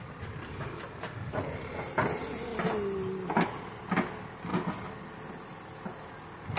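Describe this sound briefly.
Caterpillar backhoe loader's diesel engine running steadily while the bucket dumps its load and the boom swings back.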